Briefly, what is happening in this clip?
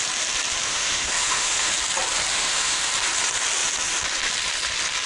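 Turkey pieces sizzling steadily as they brown in hot oil in a stainless steel pot, with a few light clicks of a fork turning the meat against the pot.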